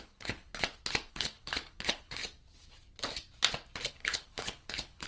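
A deck of tarot cards being shuffled by hand, a steady run of short card-on-card slaps about three or four a second, with a brief pause about two and a half seconds in before the shuffling resumes.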